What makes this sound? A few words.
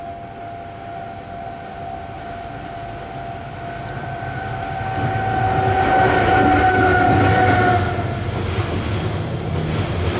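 freight train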